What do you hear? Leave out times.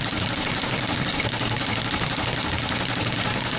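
A speed bag punched nonstop, rattling off its rebound board in a fast, unbroken drumming rhythm.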